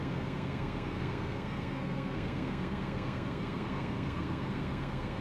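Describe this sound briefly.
Ultralight aircraft's engine and propeller droning steadily in flight, heard from inside the cockpit, with a constant low hum.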